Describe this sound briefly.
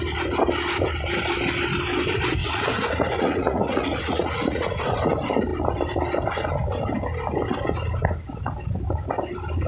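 Wind rushing and buffeting on the microphone of a phone mounted on a moving motor scooter, over road noise and the low run of the scooter's engine.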